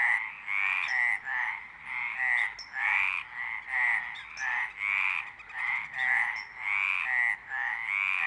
Saint-Clément-des-Baleines, France - Midnight in St Clément